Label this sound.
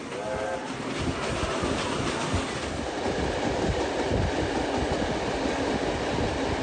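steam train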